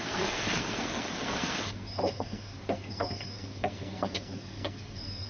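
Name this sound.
metal cage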